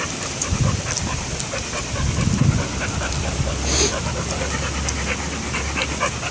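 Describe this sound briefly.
Pit bulls panting heavily as they play.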